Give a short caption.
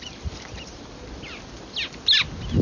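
Small birds chirping at a seed feeder.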